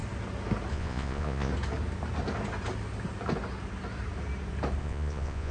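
Heavy diesel earthmoving machine, a bulldozer or dump truck, running steadily with a low engine rumble, with scattered knocks and rattles over it.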